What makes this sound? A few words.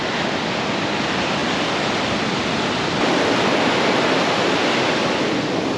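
ocean waves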